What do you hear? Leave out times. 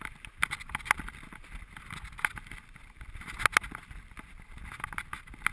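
Mountain bike descending a rough dirt trail: constant rattling and irregular knocks from the bike jolting over bumps, over a steady rush of tyre and wind noise.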